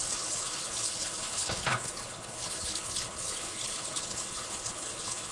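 Water running steadily from a kitchen tap into a sink as hands are washed of the oily marinade, with two brief knocks about one and a half seconds in.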